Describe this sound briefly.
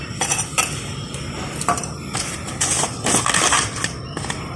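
Light handling noises: a small spoon scraping and tapping in potting soil.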